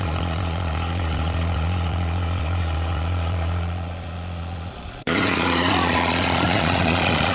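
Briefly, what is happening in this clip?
New Holland 5620 65 hp tractor's diesel engine running steadily under load while pulling tillage implements in the field.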